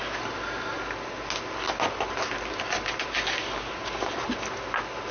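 Glossy magazine pages being handled and turned: scattered paper rustles and sharp crinkles, the loudest about one and a half seconds in and another near the end.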